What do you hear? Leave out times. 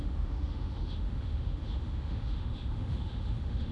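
Small birds chirping in many short, quick notes, scattered irregularly, over a steady low rumble.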